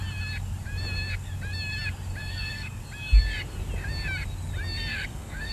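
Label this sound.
bird call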